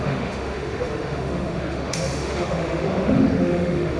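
Chatter of voices in a large indoor hall, with one sharp click about halfway through.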